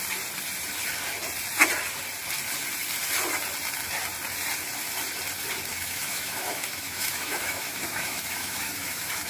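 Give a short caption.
Mustard, poppy-seed and garlic paste frying in oil in a karahi.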